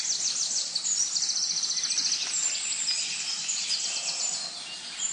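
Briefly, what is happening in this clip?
Woodland songbirds singing, several high-pitched songs overlapping.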